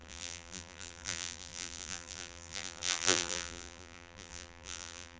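Foil wrapper of a Panini Prizm football card pack crinkling as it is torn open and peeled off the cards, in irregular rustles, the loudest about three seconds in.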